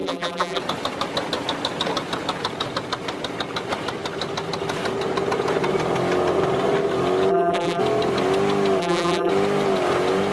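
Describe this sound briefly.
Boat engine running with a fast, even knocking beat.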